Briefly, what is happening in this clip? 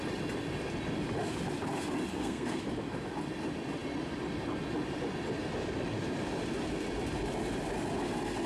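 Freight train of tank cars rolling past close by.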